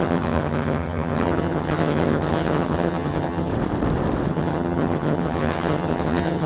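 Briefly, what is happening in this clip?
Steady wind rumble buffeting the microphone of a Mobius action camera mounted on a moving bicycle.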